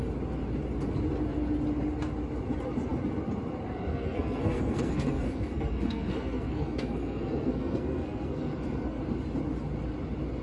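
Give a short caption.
Interior running noise of a former Tokyo Metro 6000-series electric train in motion: a steady rumble of wheels on the rails with traction motor hum, a few short steady tones coming and going.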